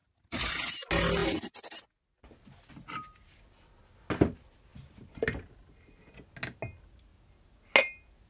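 Metal parts of a Racine railway impact wrench being taken apart by hand: a burst of scraping as the nose housing is worked loose, then several sharp metallic clinks with a short ring as the housing comes off the hammer mechanism. The loudest clink comes near the end.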